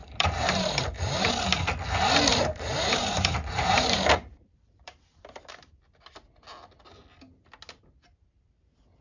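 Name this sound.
toy motor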